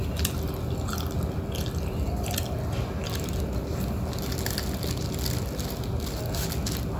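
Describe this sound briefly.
Close-up eating sounds: roti prata torn by hand and chewed, with scattered small clicks and mouth smacks, over a faint steady hum.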